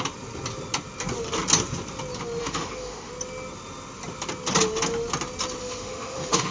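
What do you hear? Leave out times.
JCB 3DX Xpert backhoe loader working: its diesel engine runs with a note that dips and recovers over and over under load.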